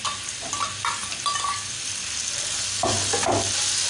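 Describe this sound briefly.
Chopped onions sizzling in oil in a nonstick frying pan as zucchini pulp is scraped in from a steel bowl and stirred with a steel spoon.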